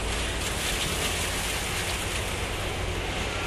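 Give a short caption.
Diesel tractor engine running under load as a New Holland 3600 tractor pulls a sugarcane trailer across the field.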